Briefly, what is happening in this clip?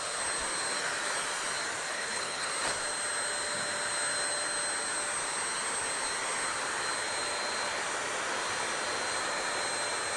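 Stick vacuum cleaner running steadily as it is pushed over the floor: a constant rush of air with a thin high whine from the motor.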